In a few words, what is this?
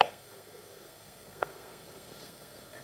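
knife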